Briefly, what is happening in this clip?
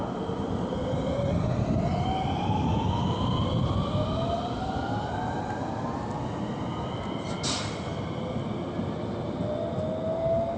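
JR West 521 series electric train pulling away and accelerating. Its inverter-driven motors whine in several tones that rise in pitch in overlapping steps, over a low rumble of wheels on track.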